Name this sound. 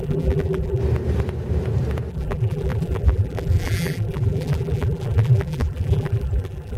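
car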